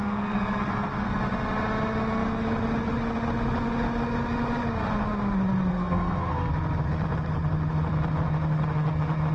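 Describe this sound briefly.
IAME X30 two-stroke kart engine running hard on track.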